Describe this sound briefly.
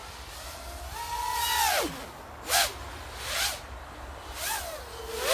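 Eachine Tyro99 FPV racing quadcopter in flight: its brushless motors and propellers whine, the pitch sliding up and down with every throttle change. Rushing propeller noise swells several times on the harder punches and close passes.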